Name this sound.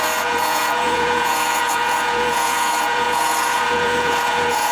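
wood lathe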